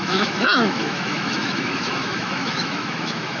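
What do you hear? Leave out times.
Seven-week-old puppies yipping and growling as they play-fight.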